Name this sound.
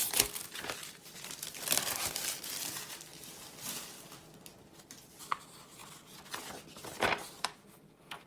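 paper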